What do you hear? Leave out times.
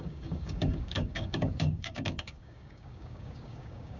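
Blade of a hand tool scraping and chipping at the inside of a plastic sewer pipe fitting, clearing out leftover pieces of old pipe. Quick, irregular scrapes and clicks.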